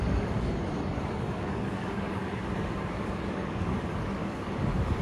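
Calgary CTrain light-rail train slowing to a stop at a platform: its low rumble dies down and a faint motor whine falls in pitch and fades about two seconds in, leaving a steady hum.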